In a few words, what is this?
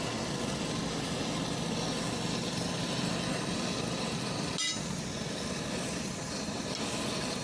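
workshop noise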